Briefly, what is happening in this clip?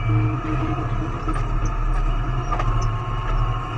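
Valtra 8550 tractor's diesel engine running steadily, heard from inside the cab as a low drone with a thin whine over it that drifts up and down in pitch.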